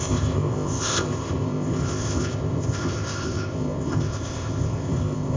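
The plywood dial of a wooden combination lock turned by hand, wood rubbing on wood in several short scraping strokes, over a steady low hum.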